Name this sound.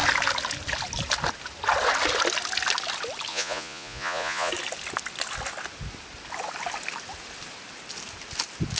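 water splashing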